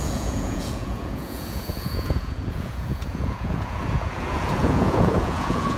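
Freight train rolling past below: a steady low rumble with thin, high wheel squeals. Road traffic, a heavy truck among it, grows louder near the end.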